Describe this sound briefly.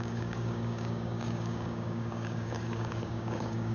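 Footsteps crackling a few times on dry wood-chip mulch, over a steady low mechanical hum.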